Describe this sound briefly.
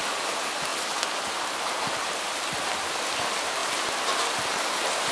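Steady rain falling in a forest, with scattered single drops clicking close by.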